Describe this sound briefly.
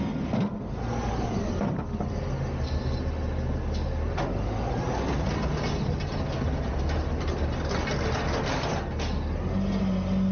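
Front-loader garbage truck's engine running and revving, its pitch rising and falling as the truck works, with a few sharp knocks and clanks along the way.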